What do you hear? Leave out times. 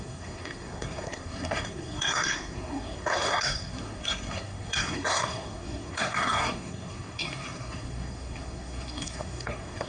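Metal spoon and fork clinking and scraping against a ceramic plate while scooping up fried rice, with chewing in between. The clinks come singly and sparsely.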